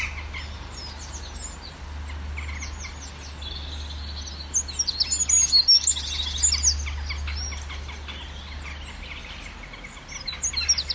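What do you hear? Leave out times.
Birds chirping and singing: many short high chirps and quick trills, over a steady low hum.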